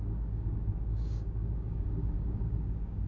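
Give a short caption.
Steady low rumble of road and tyre noise inside an MG Hector's cabin at highway speed on a wet road.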